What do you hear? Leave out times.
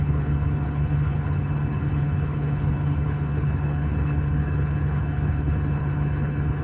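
Cabin noise of an Airbus A320 in flight, heard from a window seat beside the wing: the IAE V2500 turbofan and airflow make a steady drone with a strong low hum and several steady high tones.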